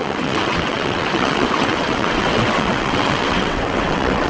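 Rushing whitewater of a river rapid around an inflatable raft, a steady roar of water, with paddles dipping and splashing as the crew paddles.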